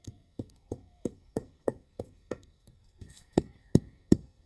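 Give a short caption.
Stone hand-grinder (batta) pounding whole spices and turmeric pieces on a flat grinding stone.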